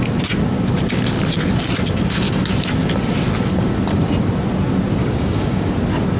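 A quick run of small clicks and rustles from gifts being handled, fading to quiet room tone about two and a half seconds in.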